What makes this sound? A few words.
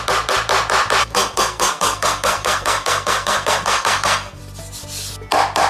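hammer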